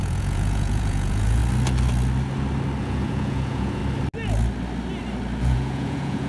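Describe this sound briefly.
Mahindra tractor's diesel engine running under load, its pitch swelling up and down as the driver revs it while the tractor is stuck in deep mud.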